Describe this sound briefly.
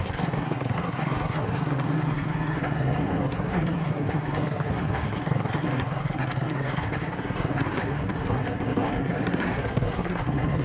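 A motor vehicle's engine running steadily, heard from on board as it drives along, with a strong, even hum.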